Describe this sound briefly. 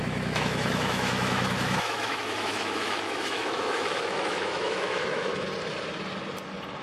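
Sikorsky S-76A twin-turbine helicopter in flight: a steady low drone from the rotors under a broad rushing sound.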